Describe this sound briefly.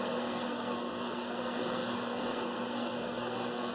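Steady electrical hum with one constant low tone, unchanging.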